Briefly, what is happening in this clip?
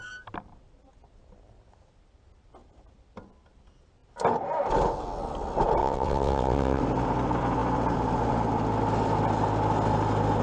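1941 Case SC tractor's four-cylinder engine starting: a few light clicks and rattles of the controls.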